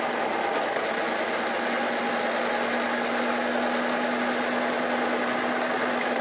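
Electric olive-scoring machine running steadily, its motor spinning the bowl: a constant hum with a higher whine over it.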